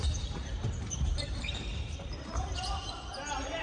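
Basketball play on a hardwood court in a large, echoing gym: the ball and feet thud repeatedly on the floor, with short sneaker squeaks. Players shout out near the end.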